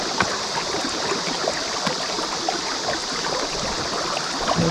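Shallow river water running steadily past, an even rushing hiss, with a few faint clicks and taps over it.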